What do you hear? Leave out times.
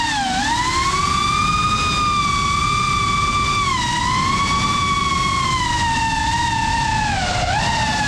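FPV drone's motors and propellers whining, heard from the drone itself over a steady low rush of wind. The pitch mostly holds high and level.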